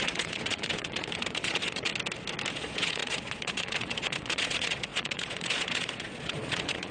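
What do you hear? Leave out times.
Precipitation hitting the windshield of a moving car, heard inside the cabin over steady road and wind noise.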